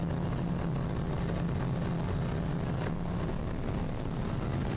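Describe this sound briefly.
Simulated Boeing 777 engine and runway noise on the takeoff roll and climb-out: a loud, steady low rumble with a thin, steady high whine over it.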